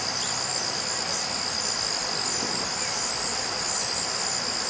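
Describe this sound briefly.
Steady, unbroken high-pitched chorus of insects, crickets, trilling in the grass.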